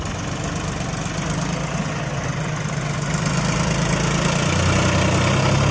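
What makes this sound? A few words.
harvester engine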